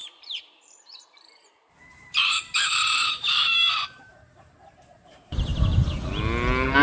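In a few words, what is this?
farm animals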